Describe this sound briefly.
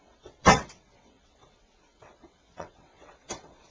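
Portable cassette recorder being stomped flat under motocross boots: irregular sharp cracks and knocks of its plastic casing breaking.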